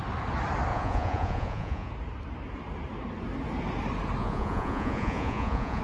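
Road traffic: cars going by, their tyre and engine noise swelling twice, about half a second in and again near the end, over a steady low rumble.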